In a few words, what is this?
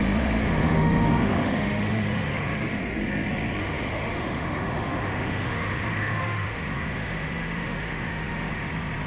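tractor engine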